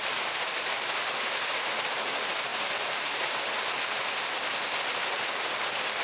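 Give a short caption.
A single stream of water falling from a stone spout and splashing into a shallow pool: a steady, even rush of falling water.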